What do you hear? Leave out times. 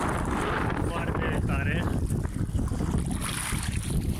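Wind buffeting the phone's microphone in a steady, loud rumble, with faint voices breaking through now and then.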